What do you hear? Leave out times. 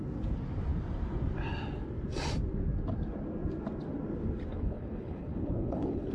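Wind buffeting an action camera's microphone, a steady low rumble.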